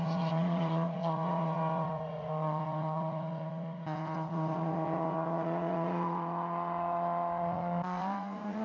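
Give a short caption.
Renault Clio Sport Group N rally car driven hard on a stage: the engine runs at high revs, its pitch rising and dipping repeatedly with gear changes and lifts. Later comes a long stretch of loud rushing noise that stops abruptly.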